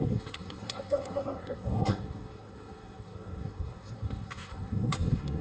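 Wind rumbling on the microphone, with faint distant voices and two sharp knocks, about one and a half and four and a half seconds in.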